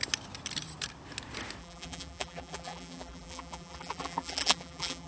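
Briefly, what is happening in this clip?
Light metallic clinks and clicks of an Arinn Fire Bowl, a folding metal fire bowl, as its rod stand is unfolded and the bowl is set on top, in scattered handling sounds throughout.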